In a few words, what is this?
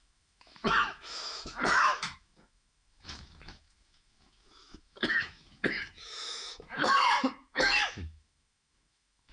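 cough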